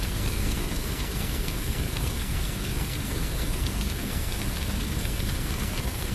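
Steady rain-like hiss with faint high ticks, a little under two a second.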